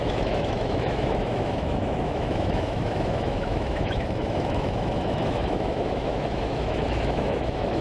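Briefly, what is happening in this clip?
9 hp racing kart engine running at race pace, heard onboard as a steady, loud rumble mixed with wind rush, with no clear rise or fall in revs.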